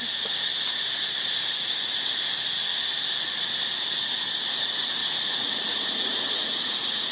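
Steady, high-pitched chorus of insects, one unbroken drone.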